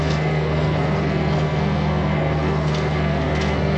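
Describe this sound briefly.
Kubota compact diesel tractor running steadily under load, driving a rotary brush cutter, with scattered snapping and cracking as brush and sticks are cut and crushed under the deck.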